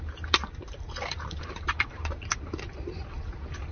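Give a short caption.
People eating crispy fried pork: wet chewing and mouth smacks with irregular crisp crunching clicks.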